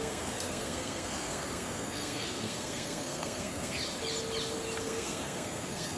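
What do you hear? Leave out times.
Forest ambience of insects and birds: a continuous high, thin insect buzz and an evenly pulsing cricket-like chirr.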